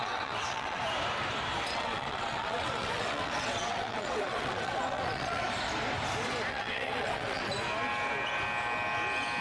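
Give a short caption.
Live gym sound at a basketball game: many overlapping voices from players and spectators echoing in a large hall, with a basketball bouncing on the hardwood floor. Several short high squeaks come through at intervals.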